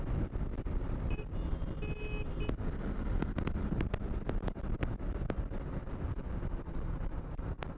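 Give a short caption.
Motorcycle riding at highway speed: a steady engine hum under heavy wind rush and buffeting on the helmet microphone.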